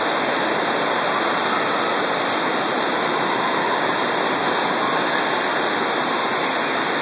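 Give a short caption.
Heavy thunderstorm rain beating on the atrium roof, a steady, deafening noise.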